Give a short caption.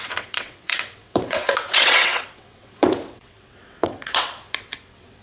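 A high-heeled shoe crushing small plastic objects.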